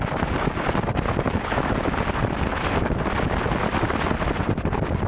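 Heavy wind buffeting the microphone as a bass boat runs at speed, with its Yamaha V-Max outboard motor running underneath in a steady rush of noise.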